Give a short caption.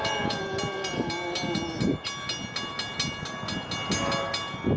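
Grade-crossing warning bells ringing with a steady, regular clang.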